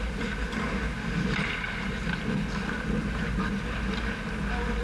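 Ice hockey rink during play: a steady low arena hum with skate scrapes on the ice and a few distant stick-and-puck clacks, the clearest about one and a half seconds in.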